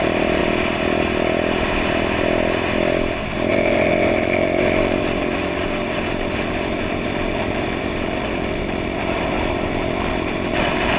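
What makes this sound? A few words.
moped engine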